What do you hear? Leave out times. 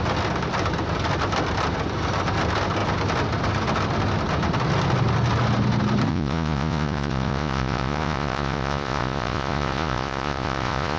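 Hard rain beating steadily on a car's windshield and roof, heard from inside the car.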